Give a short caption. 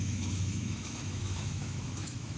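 Diesel-electric locomotive passing close by.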